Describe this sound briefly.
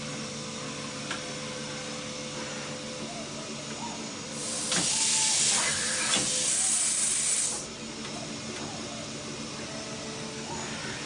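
Mazak INTEGREX 200-IV multi-tasking lathe running, a steady hum with several fixed tones while its milling head moves to a new position.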